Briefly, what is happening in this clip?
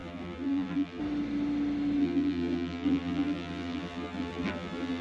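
Mini excavator's diesel engine running under load with a steady hydraulic whine, heard from the operator's cab while the bucket digs soil.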